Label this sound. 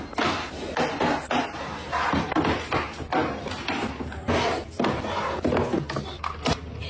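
plastic container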